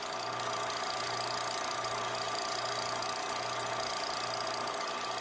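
Ross LDM-2 planetary mixer running, its agitators turning in the empty bowl: a steady electric-motor and variable-speed-drive hum with a higher whine over it.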